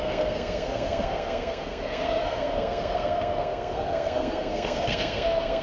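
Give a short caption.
Ice hockey play on the rink: skates on ice and sticks and puck clacking, with a few sharp knocks spread through, over steady background noise and distant voices.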